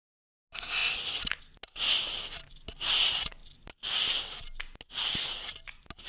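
A blade shaving thin slices off a block of kinetic sand, with about six gritty scraping strokes of roughly a second each, one after another, starting shortly after a brief silence.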